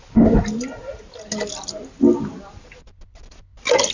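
Liquid splashing and dripping in a pressure cooker as ground spices are mixed into lentils and water, in a few separate splashes.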